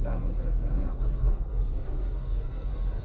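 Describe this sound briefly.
Car driving slowly over rough, broken pavement, heard from inside the cabin: a steady low engine and tyre rumble.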